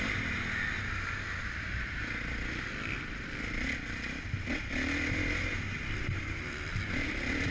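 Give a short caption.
Honda CRF450 motocross bike's single-cylinder four-stroke engine revving up and down as the bike is ridden round a dirt track.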